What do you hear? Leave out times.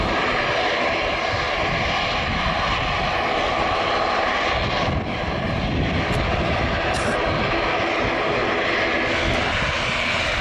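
ATR 72-600's twin turboprop engines running as the airliner taxis: a loud, steady engine noise over a low propeller hum.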